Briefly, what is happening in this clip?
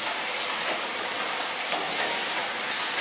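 Automatic clothes-peg assembly machine running: its vibratory bowl feeders and assembly mechanism make a continuous, dense rattling clatter.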